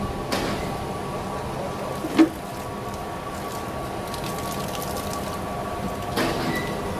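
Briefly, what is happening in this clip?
Plastic film water squeezer (dewatering machine) running with a steady mechanical hum and a high whine, with scattered knocks.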